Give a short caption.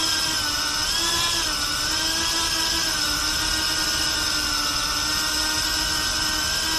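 BetaFPV Pavo360 cinewhoop in flight: its brushless motors and ducted propellers give a steady whine.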